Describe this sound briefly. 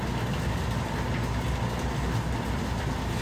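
Handheld garment steamer running steadily, a continuous hiss and low hum as it steams a pair of linen pants.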